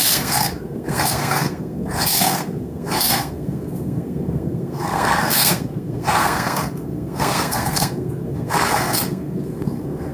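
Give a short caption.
A pet brush stroking through a Jindo dog's coat.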